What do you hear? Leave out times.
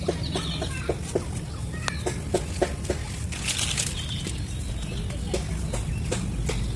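Poultry calling in short repeated notes, with scattered sharp clicks and a couple of brief high-pitched bird calls.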